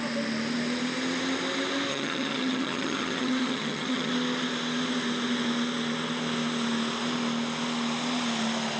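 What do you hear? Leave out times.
Pro Stock pulling tractor's diesel engine at full power on a pull, loud and steady.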